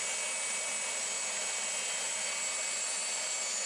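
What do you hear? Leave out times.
Dornier 328JET's Pratt & Whitney Canada PW306B turbofan engines idling.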